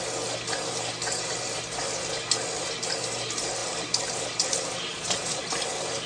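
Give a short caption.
Bathroom faucet running into a sink, with irregular splashes as water is scooped up in cupped hands and splashed onto the face to rinse off soap.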